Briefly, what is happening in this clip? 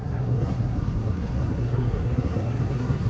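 People talking over a steady low hum, with more voices in the background.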